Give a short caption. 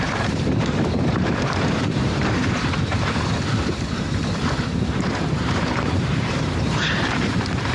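Wind buffeting a GoPro microphone while a mountain bike descends a dirt trail at speed, with tyres rumbling and chattering over the ground.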